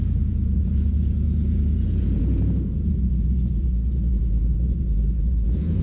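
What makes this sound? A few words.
truck engine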